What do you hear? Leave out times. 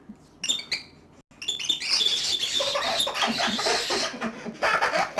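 A baby laughing and squealing with delight in bursts.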